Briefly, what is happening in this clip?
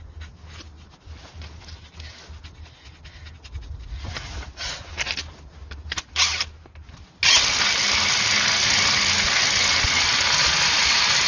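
Impact wrench running the spindle nut onto the new front drive shaft at the wheel hub.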